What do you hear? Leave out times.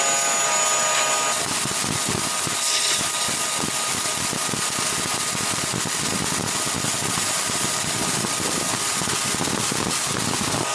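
Simoniz 1800 PSI electric pressure washer running, its jet spraying concrete.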